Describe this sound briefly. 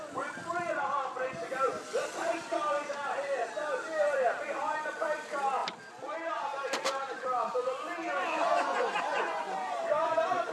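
Speech almost throughout: voices talking, with no other sound standing out.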